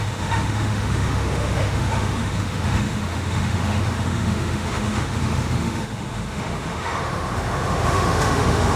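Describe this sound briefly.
A heavy vehicle's engine running steadily with a low drone.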